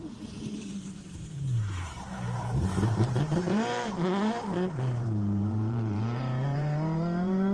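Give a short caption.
Rally car engine passing on a stage.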